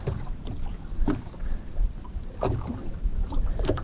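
Water slapping against the hull of a small fishing boat, with three sharper slaps about a second and a half apart over a steady low rumble.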